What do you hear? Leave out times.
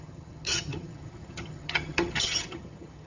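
Hand ratchet wrench clicking in short runs as bolts are turned down, likely on the oil strainer and its holder during an engine rebuild.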